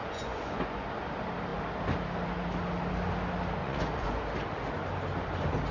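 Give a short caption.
Steady distant city traffic noise.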